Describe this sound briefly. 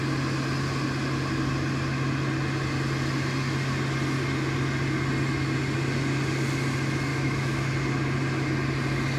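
Steady hum of a running electric motor, such as an air blower, with a strong low drone.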